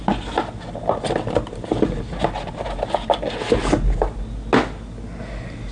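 Trading cards being handled and laid down on a stack by hand: a run of light, irregular clicks and taps, the sharpest one about four and a half seconds in.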